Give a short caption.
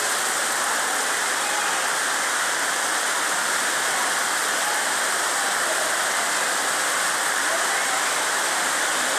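Heavy rain pouring down: a loud, steady hiss of falling water with no break.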